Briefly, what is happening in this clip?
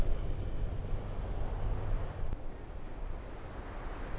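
Wind rumbling on the microphone over the wash of breaking ocean surf.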